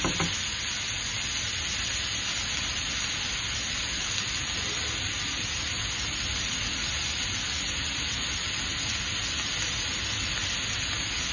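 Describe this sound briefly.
Sausage pieces and sliced onions sizzling steadily in a nonstick frying pan.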